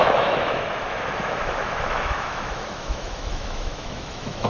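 A single hunting rifle shot, a sharp crack followed by a long rolling echo that fades over about three seconds. A short faint click comes near the end.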